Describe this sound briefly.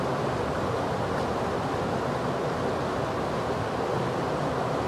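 Small river rushing over a shallow rocky riffle, a steady, even sound of running water.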